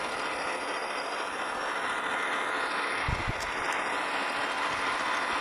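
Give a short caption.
Metal lathe running with its collet chuck spinning, a steady whir and hiss as the tool turns down a brass rod.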